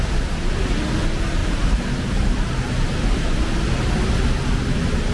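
Heavy rain pouring down, a loud steady hiss, with street traffic running underneath it.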